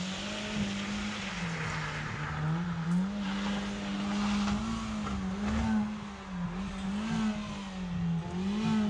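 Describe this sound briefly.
Vehicle engine revving.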